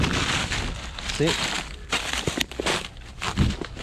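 Footsteps crunching and rustling through dry fallen leaves and twigs, in several bursts, with a sharp click about two and a half seconds in.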